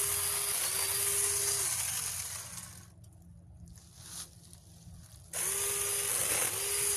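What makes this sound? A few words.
chainsaw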